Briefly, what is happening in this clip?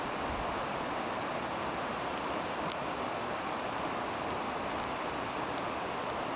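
Mountain stream rushing over boulders: a steady, even roar of water.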